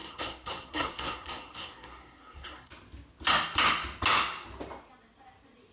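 Kitchen knife chopping on a wooden cutting board: a quick run of light knocks through onion, about four or five a second, then three louder chops through carrots about three and a half seconds in.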